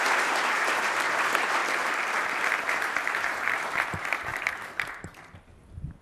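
Audience applauding in a large hall, the clapping dying away about four and a half seconds in, then a few faint thuds.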